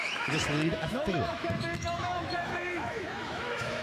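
Game sound from a basketball arena: many voices from the crowd and bench talking at once, with a basketball being bounced on the hardwood court.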